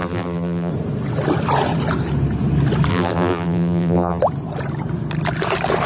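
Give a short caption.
River water sloshing and splashing in short bursts as a hand moves through it to reach a floating toy truck.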